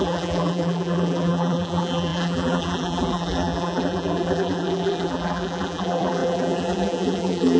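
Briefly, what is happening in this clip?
Street traffic: engines of passing vehicles.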